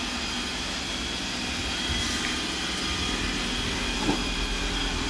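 iRobot Roomba 961 robot vacuum running while it cleans: a steady hum of its suction motor and brushes with a faint high whine, and a light knock about four seconds in.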